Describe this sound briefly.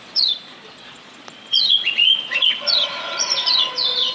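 Kecial kuning (Lombok yellow white-eye, a Zosterops) giving rapid, high 'ciak' chirps and chatter in dense bouts.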